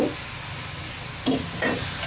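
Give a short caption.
Chopped duck meat and onions sizzling in a metal wok while a metal cooking spoon stirs and scrapes against the pan in irregular strokes: the duck being sautéed before the lid goes on.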